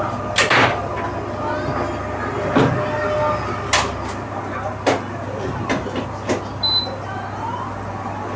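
Scattered knocks and clicks of things being handled, like a cupboard or door shutting: one sharp knock about half a second in, then half a dozen lighter taps and clicks spread out, with a brief high squeak near the end.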